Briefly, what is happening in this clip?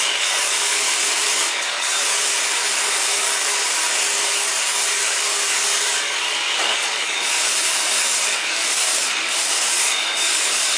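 Motor-driven abrasive belt grinder running steadily with a faint constant whine, as steel surgical scissor blades are pressed against the belt. About ten short, harsher rasps come each time a blade meets the belt.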